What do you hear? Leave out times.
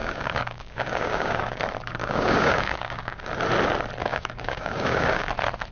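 Cardboard tube worked in both hands close to the microphone.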